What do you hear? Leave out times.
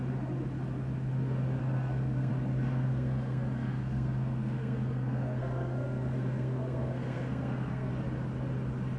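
Aeroflot Boeing 737 jet engines at taxi power, a steady low hum and rumble, muffled as if heard through the terminal glass.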